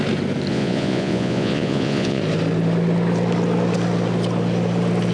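Boat engine running steadily, its low hum growing a little stronger a couple of seconds in, with wind and sea-water noise over it.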